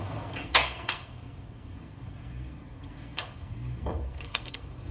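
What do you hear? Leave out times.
A few sharp metallic clicks and knocks from hands handling parts at the carburetor of a Briggs & Stratton 6 HP lawnmower engine.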